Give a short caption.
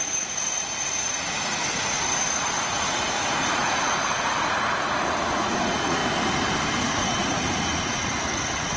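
English Electric Lightning's twin Rolls-Royce Avon turbojets running at taxi power as the jet taxis past: a steady, loud whine made of several high tones over a jet rush.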